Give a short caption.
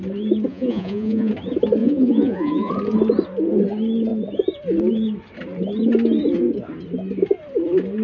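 Domestic pigeons cooing over and over in a steady rhythm of low, rolling coos.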